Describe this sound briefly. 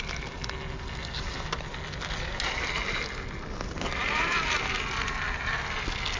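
Radio-controlled rock crawler (Vanquish VS4-10 Phoenix) working over sandstone: its electric motor and drivetrain whining under throttle, tires scrabbling on rock, and two sharp knocks as the truck drops onto the ledges.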